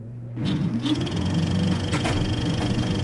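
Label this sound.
sound effect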